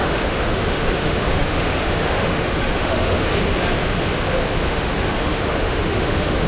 Marseille Street
City, Marseille, Street